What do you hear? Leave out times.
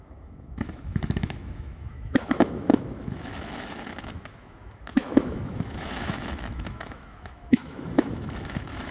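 Aerial fireworks going off.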